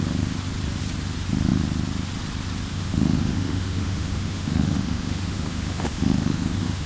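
Domestic cat purring, a quiet low rumble that swells and eases with each breath about every one and a half seconds.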